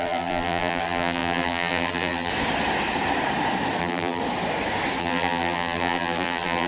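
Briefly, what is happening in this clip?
Indian Railways electric locomotive hauling LHB coaches through a station at high speed.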